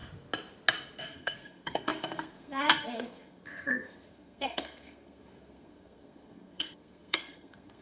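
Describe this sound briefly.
Metal spoon clinking and scraping against a small ceramic bowl while stirring food colouring into cake batter: a quick, irregular run of light clinks.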